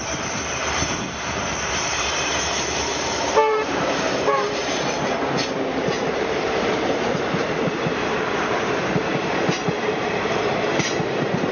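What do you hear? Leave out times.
Heritage passenger train hauled by T-class diesel locomotives approaching, the diesel engines' rumble growing louder as it nears.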